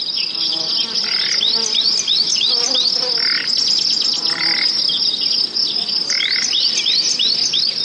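Nature ambience: a steady high-pitched insect drone, with groups of quick chirps a few times.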